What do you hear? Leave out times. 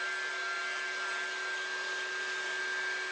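High-speed CNC router spindle running with a steady whine as it carves a wooden relief, over the even hiss of a dust-extraction vacuum at the cutter.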